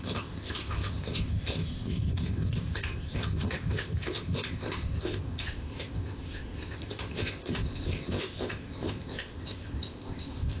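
A puppy lapping water from a stainless steel bowl: quick, repeated wet laps and splashes that stop near the end.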